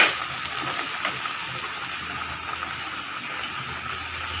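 Spicy red seblak sauce with sausage and greens sizzling steadily in an aluminium wok, after a brief loud clatter right at the start.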